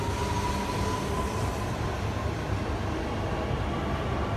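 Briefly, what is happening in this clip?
E3 series Shinkansen pulling out along the platform: a heavy rumble of wheels on rail, with a motor whine that rises steadily in pitch as the train accelerates.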